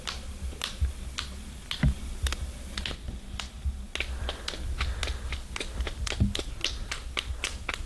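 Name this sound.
clapping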